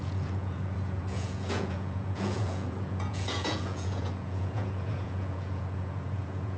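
Water poured from a metal jug into an aluminium frying pan of lentils, with a metal ladle knocking and clinking against the pan: a few short splashy strokes, the loudest knock about three seconds in, over a steady low hum.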